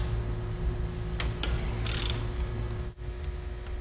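A few sharp metal clicks from a socket wrench on an extension loosening the throttle body bolts, over a steady low hum. The sound drops out briefly a little after three seconds in.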